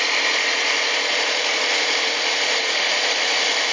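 Small homemade electric air pump running steadily, with a constant whine.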